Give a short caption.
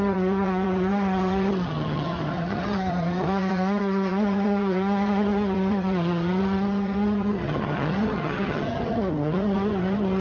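A 125cc two-stroke motocross bike's engine, heard from on the bike, running at high revs with a steady high-pitched note.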